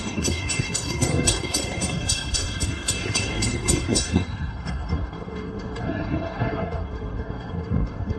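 Railroad crossing warning bell ringing at about four strikes a second over a low rumble, then cutting off about four seconds in while the gate arm moves, during a crossing malfunction. A faint horn-like tone sounds briefly about five and a half seconds in.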